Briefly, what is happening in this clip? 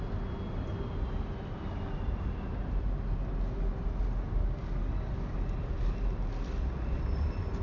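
Steady street traffic noise: the continuous low rumble of vehicles passing on a city street.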